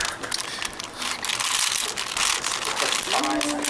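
A 5x5 Rubik's cube being turned rapidly by hand: a quick, irregular run of plastic clicks and rattles as its layers twist. A short voice sound comes near the end.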